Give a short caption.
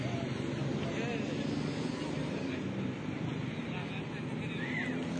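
Rally cars driving past one after another, their engines running loud.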